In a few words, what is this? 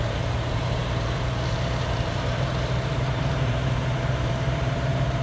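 vehicle engine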